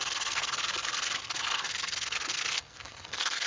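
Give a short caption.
Coarse 40-grit sandpaper rubbed over a hand-carved wooden workpiece.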